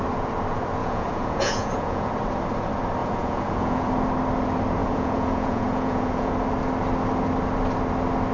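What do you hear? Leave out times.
Steady engine and road noise inside a motorhome cab driving on a wet highway.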